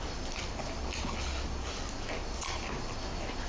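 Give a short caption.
Close-miked eating sounds.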